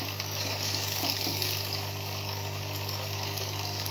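Egg-brushed aloo paratha frying in oil on a hot griddle, sizzling steadily. A loud, steady low hum runs underneath.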